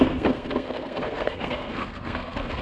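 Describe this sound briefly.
Mountain bike riding over bare slickrock: steady tyre noise with a faint hum, and frequent knocks and rattles from the bike over the bumps.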